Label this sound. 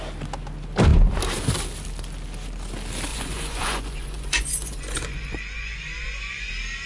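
car chime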